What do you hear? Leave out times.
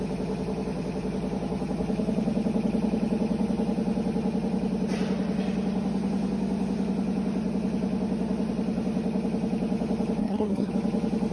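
Garlic peeling machine running empty: its electric motor spins the abrasive-lined stainless-steel drum with a steady hum.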